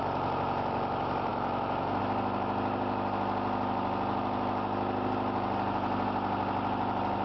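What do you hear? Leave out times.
Engine of a wheeled forestry forwarder with a hydraulic grapple crane running steadily under load. Its note dips and recovers a few times as the boom and grapple are worked.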